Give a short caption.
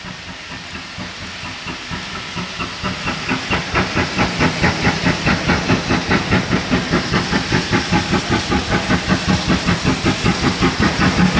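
GWR 2-8-0 tank locomotive No. 4277 steaming hard towards the listener, its exhaust beats coming in a fast, even rhythm. The beats grow steadily from faint to very loud as it draws alongside.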